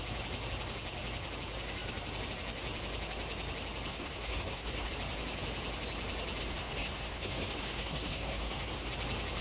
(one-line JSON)
{"title": "綠屋民宿, 桃米里 Puli Township - Birds singing", "date": "2015-08-26 15:47:00", "description": "Birds singing\nZoom H2n MS+XY", "latitude": "23.94", "longitude": "120.92", "altitude": "495", "timezone": "Asia/Taipei"}